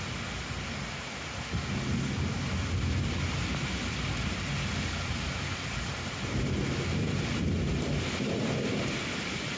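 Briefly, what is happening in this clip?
Heavy rain falling steadily through a thunderstorm, with thunder rolling in several long low rumbles.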